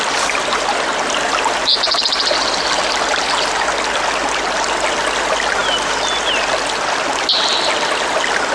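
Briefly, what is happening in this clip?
Steady rush of running water, with short bird calls now and then.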